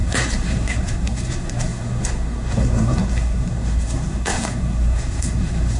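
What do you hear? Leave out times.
Hands handling and opening a small cardboard retail box and its plastic packaging: scattered rustles, scrapes and clicks at irregular times.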